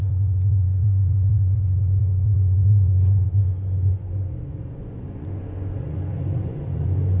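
A steady low electrical hum that drops away about halfway through and returns near the end, with a few faint ticks.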